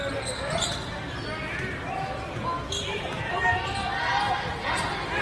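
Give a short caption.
A basketball being dribbled and bouncing on a hardwood gym floor during play, with short sharp impacts scattered through, over spectators talking in a large gymnasium.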